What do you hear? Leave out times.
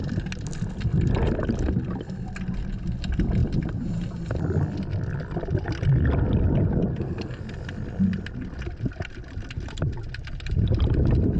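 Scuba diver breathing through a regulator underwater.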